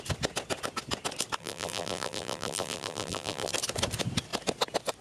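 Wooden pestle pounding chopped green herbs and chilies in a wooden mortar: fast, even dull knocks, about six to seven strokes a second.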